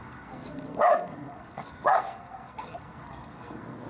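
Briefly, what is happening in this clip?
A dog barking: about fifteen short, sharp barks, often in quick pairs, spaced irregularly, over a steady background hiss.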